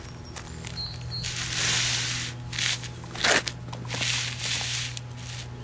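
Hitting mat being slid and turned by hand across asphalt, several short scraping swishes, with a sharper knock about three seconds in.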